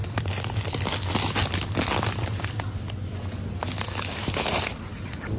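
Plastic bag of panko breadcrumbs crinkling as it is picked up and handled: a run of crackles that stops abruptly about a second before the end.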